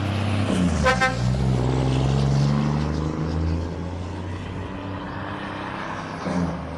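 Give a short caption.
Scania V8 truck engine with an open exhaust pipe, pulled hard as the truck accelerates away, the pitch stepping with gear changes.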